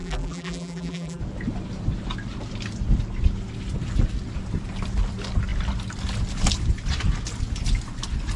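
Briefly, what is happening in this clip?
Water trickling and splashing as outboard motors are washed down, with scattered clicks and drips, under a steady low hum. Wind buffets the microphone.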